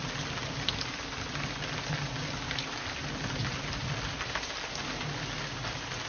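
Rain falling steadily on wet paving, with scattered close drop hits ticking through it.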